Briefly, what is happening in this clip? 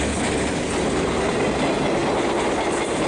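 Diesel passenger locomotives (an EMD E8A leading a BL-2) sounding a multi-chime air horn for a grade crossing.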